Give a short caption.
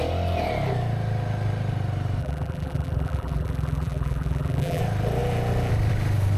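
CFMoto 250NK's single-cylinder engine running under way, its note rising and falling with throttle and gear changes, with road noise from wet tarmac, picked up by the action camera's built-in microphone.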